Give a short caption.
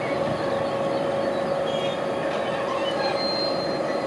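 Ludmilla diesel locomotive's Kolomna V16 engine running, a steady hum with a constant pitched drone.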